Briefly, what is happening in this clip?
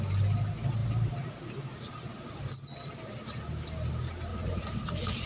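Outdoor insects trilling in one continuous high-pitched drone.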